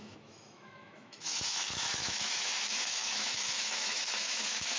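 Chopped okra frying in hot oil in an aluminium kadai: a loud sizzle that starts suddenly about one and a half seconds in and keeps going steadily, with a few low knocks soon after it starts.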